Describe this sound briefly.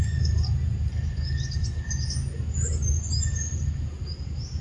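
Forest birds chirping in short, high calls over a steady low rumble.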